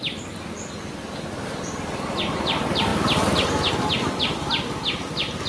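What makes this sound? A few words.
chirping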